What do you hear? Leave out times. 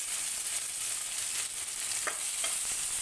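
Sliced red onions sizzling in hot oil in a stainless steel pot, with a spatula stirring them and clicking and scraping against the metal now and then.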